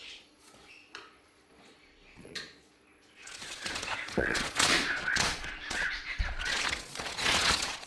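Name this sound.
wood board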